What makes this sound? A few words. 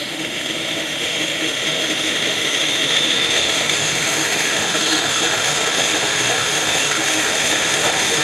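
toy motor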